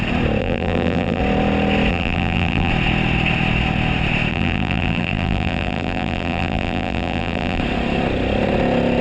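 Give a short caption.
Vehicle engine running on the move.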